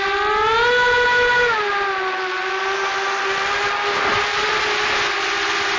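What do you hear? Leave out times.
Walkera Runner 250 racing quadcopter's brushless motors and propellers whining in flight, the pitch rising and falling with the throttle.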